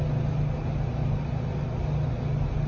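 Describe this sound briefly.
Steady low hum and rumble with a faint steady tone above it, unchanging throughout.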